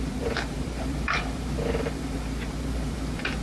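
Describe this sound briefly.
Small snaps and clicks of cooked lobster shell being cracked and picked apart by hand.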